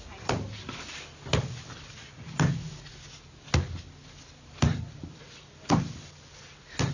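Seven sharp knocks evenly spaced about a second apart, each with a short low thud. A louder, rougher sound breaks in just before the end.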